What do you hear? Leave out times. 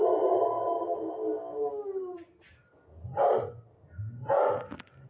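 A dog howling.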